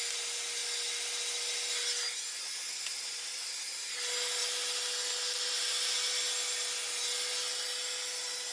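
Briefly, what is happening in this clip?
Heat gun running steadily, a fan whine over the rush of blowing air, shrinking PVC heat-shrink film around an 18650 lithium battery pack.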